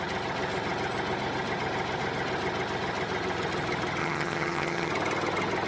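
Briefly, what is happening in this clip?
Tractor engine running steadily.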